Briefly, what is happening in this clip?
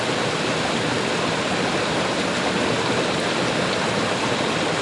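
Mountain creek running over rocks and small cascades.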